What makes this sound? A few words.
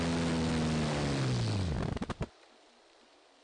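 RC plane motor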